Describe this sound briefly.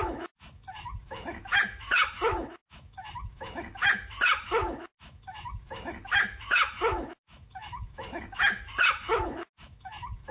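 Small white Pomeranian barking in short bursts of three or four quick barks.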